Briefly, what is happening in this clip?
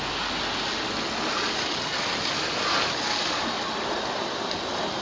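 Water jet spraying hard onto a car's bodywork and glass, a steady hiss and spatter that rises and falls a little as the spray moves across the panels.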